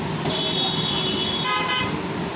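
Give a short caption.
Steady background traffic noise.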